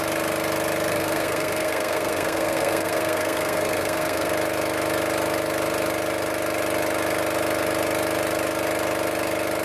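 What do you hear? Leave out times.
Inboard motor of a small covered passenger boat running steadily under way, a constant even engine drone.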